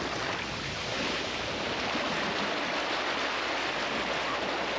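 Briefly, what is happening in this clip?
Small waves breaking and washing up onto a sandy beach.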